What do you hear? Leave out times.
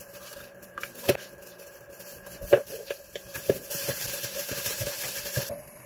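Kitchen cooking sounds in sequence.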